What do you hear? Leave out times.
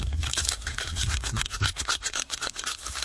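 Food packaging crinkling and rustling as it is handled, a dense run of irregular crackles, over a low rumble.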